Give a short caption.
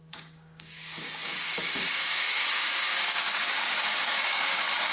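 A series of sharp clicks and knocks as the oak workpiece and tool are handled.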